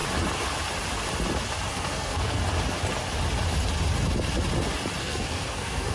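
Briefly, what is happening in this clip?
Gusty wind buffeting the microphone, with rain, in a thunderstorm.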